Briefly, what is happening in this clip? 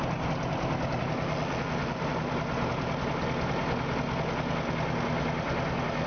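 Massey Harris 333 tractor's four-cylinder engine running steadily at idle.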